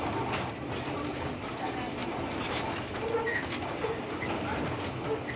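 Vintage electric museum tram running along the track, heard from on board: a steady rumble with scattered clicks from the wheels on the rails.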